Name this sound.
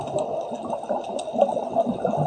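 underwater bubbles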